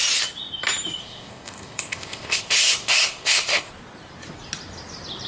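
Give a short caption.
Cordless drill driving screws through a pre-drilled plate into a driftwood root: several short trigger bursts and clicks.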